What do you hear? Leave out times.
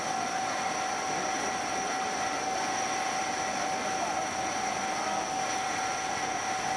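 CNC machine milling a metal RC-helicopter rotor hub under flood coolant. A steady high whine from the spinning spindle and cutter sits over the hiss of the coolant spray, unchanged in pitch and level.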